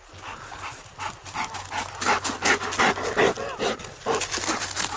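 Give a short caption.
A dog panting, in quick rhythmic breaths.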